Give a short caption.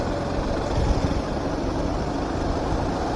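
Four-stroke rental kart engine running at racing speed, heard on board, with wind buffeting the microphone.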